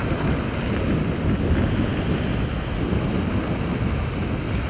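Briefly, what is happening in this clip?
Surf breaking and washing up a shingle beach, with wind buffeting the microphone.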